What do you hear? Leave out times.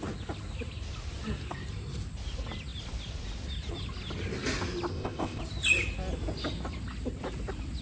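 A flock of chickens clucking, with chicks peeping in runs of short, evenly repeated high notes. A few sharper, louder calls that sweep down in pitch break in now and then.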